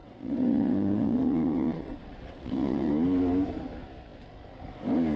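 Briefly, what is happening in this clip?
Dirt bike engine heard from on board, revving up and backing off over and over.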